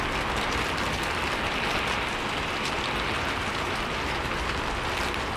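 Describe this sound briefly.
Rain falling steadily on a sheet-metal roof: a dense, even hiss with many sharper drop ticks scattered through it.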